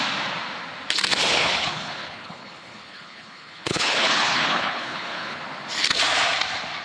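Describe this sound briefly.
1.3G display fireworks going off.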